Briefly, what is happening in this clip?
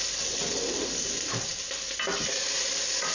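Butter melting and sizzling in a hot stew pan on a gas burner, stirred with a spoon that scrapes and taps against the pan.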